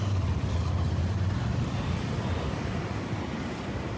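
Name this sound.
traffic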